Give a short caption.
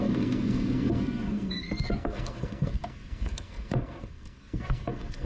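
Silicone spatula stirring crisp roast new potatoes in an air fryer basket: irregular scrapes, taps and crunches.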